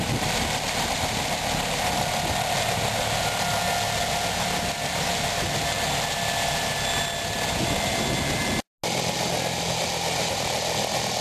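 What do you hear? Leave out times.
Bell UH-1 Iroquois helicopter running on the ground with its rotor turning: a steady turbine whine over a low rotor and engine drone.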